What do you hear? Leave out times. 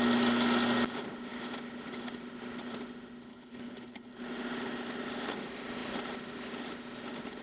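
Benchtop drill press running, drilling 17/64-inch tap holes for an 8 mm tap through an aluminium plate.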